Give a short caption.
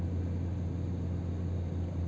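Scania R500 truck's 13-litre inline-six diesel idling steadily, heard as a low hum inside the cab while the truck stands still.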